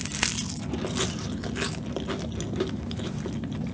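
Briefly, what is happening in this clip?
Close-up crunching of flaky pastry tart shells being bitten and chewed.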